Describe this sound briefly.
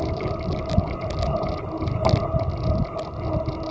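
A bicycle riding along a paved cycle path, heard from a camera on the bike: a steady hum with a few held tones and low rumble, broken by frequent small clicks and rattles.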